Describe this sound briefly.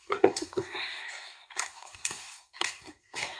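A person drinking from a can in several gulps, with wet swallowing and sipping sounds and short sharp clicks.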